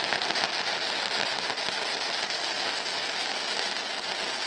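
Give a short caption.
Flux-core welding arc from a Firepower FP-200 MIG welder feeding .030 flux-core wire into 1/8-inch steel plate during a test bead.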